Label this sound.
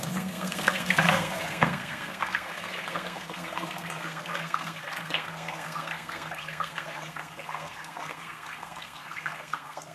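liquid pouring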